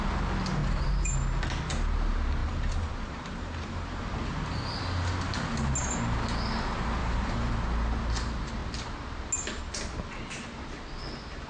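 Light metallic clicks and clinks of small screws and the steel oil pump cover being handled and set down on a workbench as the screws are taken out by hand, a dozen or so scattered taps. A steady low rumble sits underneath.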